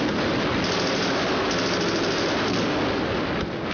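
Sustained rapid automatic gunfire, the shots running together into a dense, continuous volley with no break.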